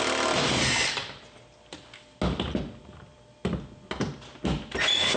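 Cordless impact driver backing out the screws under a car door's inside handle: a run of about a second at the start, a few light clicks, then a second run of about a second and a half near the end.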